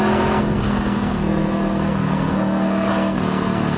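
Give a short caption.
Small-block Chevy V8 of a 1972 Corvette C3 race car at racing speed, heard from inside the cockpit.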